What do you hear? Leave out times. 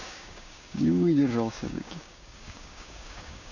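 Rustling of clothing and tent fabric with small handling clicks and knocks inside an ice-fishing tent.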